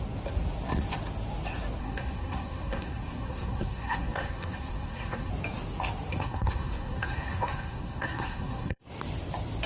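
A steel spoon stirring a dry rice-flour and semolina mix in a stainless steel bowl: soft scraping with scattered light clinks of spoon on bowl. The sound drops out briefly near the end.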